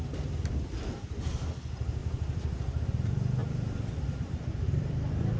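Hong Kong double-decker electric tram running along its rails, heard from the upper deck: a steady low hum of the tram's motor and wheels, with a few brief clicks about a half and one and a half seconds in, and road traffic alongside.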